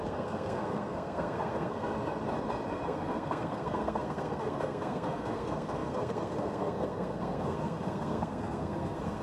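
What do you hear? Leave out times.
Freight cars of a CN train rolling past close by: a steady, unbroken noise of steel wheels running on the rails.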